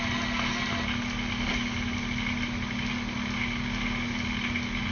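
Engine running steadily at idle, an even low hum that does not change.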